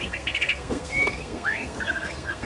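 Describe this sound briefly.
White-rumped shama singing: a varied string of short clear whistles, quick rising sweeps and fast runs of repeated notes, over a steady low background rumble.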